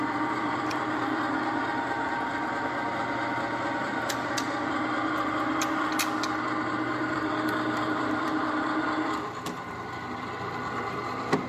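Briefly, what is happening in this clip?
RIDGID 535 threading machine running, its die head cutting a thread on a solid steel bar: a steady motor drone with scattered sharp clicks.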